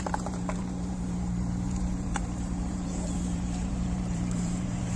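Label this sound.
engine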